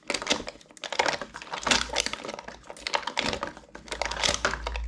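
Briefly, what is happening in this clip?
Clear slime being squished and kneaded by hand, giving a continuous run of fast, irregular wet clicks.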